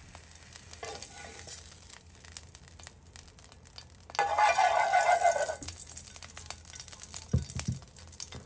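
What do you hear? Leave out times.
Olive oil heating in a frying pan with a faint sizzle, and a metal spoon now and then clicking against the pan.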